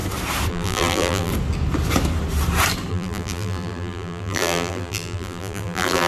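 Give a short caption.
Cardboard packaging being opened by hand: tape slit with a utility knife, corrugated cardboard wrapping pulled and torn back, and boxed parts and plastic bags of fittings handled and set down. Irregular rustling and crinkling broken by sharp knocks, a few of them loud.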